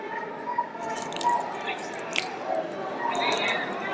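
Wrestling shoes squeaking and scuffing on the mat in a few short sharp bursts as the wrestlers scramble into a takedown, over a murmur of voices in a large hall.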